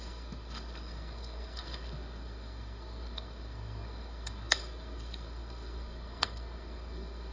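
Small, sharp plastic clicks as a model truck's plastic bumper is handled and pressed against its plastic chassis plate, with two sharper clicks about four and six seconds in, over a steady low hum.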